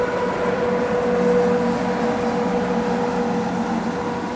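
Train of 25T passenger coaches rolling past on the rails: a steady rumble of wheels on track with a constant hum over it, easing slightly near the end.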